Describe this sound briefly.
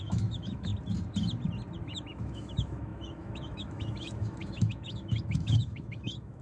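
A group of ducklings peeping continually in short high calls while they peck at a cooked potato, over low knocks and scuffling of bills and feet in the grit close to the microphone.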